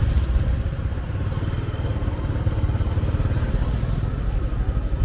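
A motorcycle engine running with a steady low rumble.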